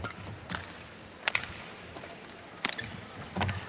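Badminton rally: sharp cracks of rackets striking the shuttlecock, about one a second, with low thuds of players' feet on the court.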